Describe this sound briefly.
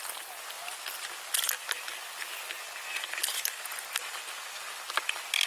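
Sped-up timelapse handling noise: quick, irregular rustles and clicks of a sheet of gold transfer foil and a pen being worked over a paper print.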